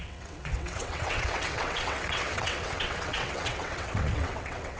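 Audience applause in an auditorium: a spread of light clapping with a few louder claps about three a second, fading out near the end.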